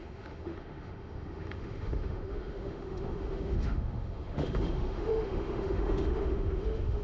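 A dirt jump bike rolling fast over packed dirt jumps: the tyres run on the dirt and wind rushes over the helmet camera's microphone, getting louder as the bike picks up speed. There is a sharp thump about four and a half seconds in.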